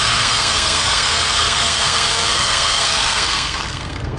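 Power ratchet spinning out one of the oil pan perimeter bolts on a 6.2 L V8. It runs steadily for about three and a half seconds with a whine and a hiss, then its pitch sags slightly as it stops. This is the bolt removal that lets the pan drop for a new gasket to cure an engine oil leak.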